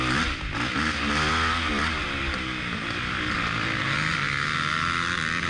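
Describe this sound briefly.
Off-road dirt bike engine under load on a rough trail, its revs rising and falling again and again as the throttle opens and closes, with frequent knocks and clatter from the bike.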